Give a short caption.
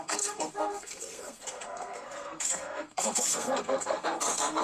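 A flock of Adler Silver chickens clucking.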